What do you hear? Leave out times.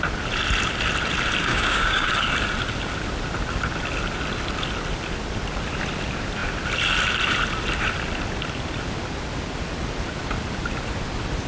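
Canoe paddle strokes swishing through calm river water, muffled by a waterproof action-camera housing.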